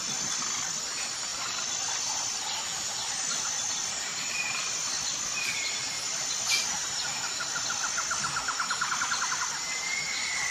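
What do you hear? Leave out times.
Outdoor ambience of birds and insects.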